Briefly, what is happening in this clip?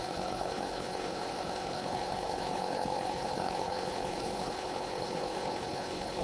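Steady running hum of a motor.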